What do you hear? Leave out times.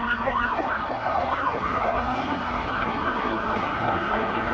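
Police car sirens sounding together.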